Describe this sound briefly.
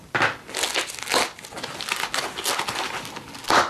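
Protective wrapping being pulled and crumpled off the arms of an office chair's control mechanism: irregular crinkling and rustling, with a few sharper crackles.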